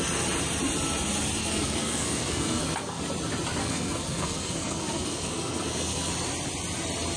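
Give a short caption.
Heavy earth-moving machinery's diesel engine running steadily under load.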